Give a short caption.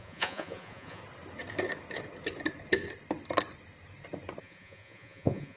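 A plastic scoop clinking and tapping against a glass storage jar as powder is scooped.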